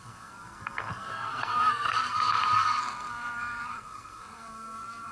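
Two gas-powered RC racing boats' small two-stroke engines buzzing at high revs across the water, a high steady whine that swells about one and a half to two and a half seconds in and then fades as the boats run past.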